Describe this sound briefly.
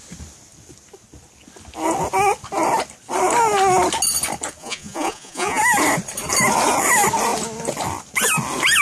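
Three-week-old Cavalier King Charles Spaniel puppies crying as they play: many short, high, wavering cries overlapping one another.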